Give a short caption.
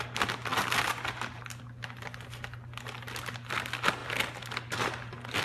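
Gift-wrapping paper crinkling and tearing in irregular bursts as a dog rips at a wrapped present with its teeth.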